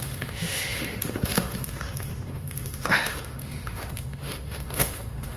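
Plastic parcel wrapping crinkling as it is handled and cut at with scissors, with two sharper crackles about two and a half and four and a half seconds in.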